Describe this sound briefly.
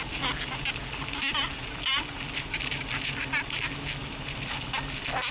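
Heterotrigona itama stingless bees moving right at the camera inside the hive: irregular short buzzes and scratches.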